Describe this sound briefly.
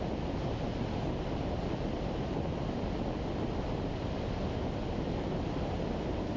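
Steady rushing wind noise on a wing-mounted camera as an engineless Schweizer 2-33 glider flies low on landing.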